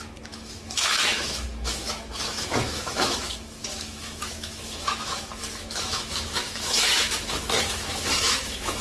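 Crinkling and rustling of a plastic protective wrapper being pulled off a small speaker, in irregular crackles, with a sharper crackle about a second in and a run of rustles near the end.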